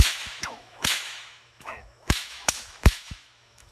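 A bullwhip cracking about five times in quick succession over three seconds as it cuts apart a goldenrod stalk held up in the air. The first and last cracks are the loudest.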